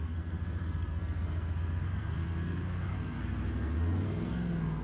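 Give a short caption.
Toyota LandCruiser 70-series engine pulling at low speed on an off-road track.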